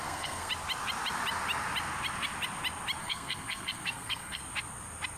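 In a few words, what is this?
shorebird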